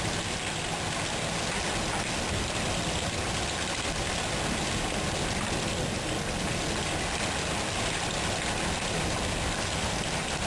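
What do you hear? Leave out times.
Hail falling steadily: a dense, continuous hiss of countless small hits, unchanging throughout.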